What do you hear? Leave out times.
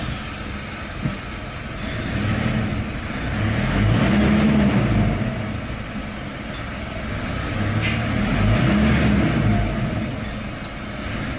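Mitsubishi Pajero Sport's turbo-diesel engine running at idle just after start-up.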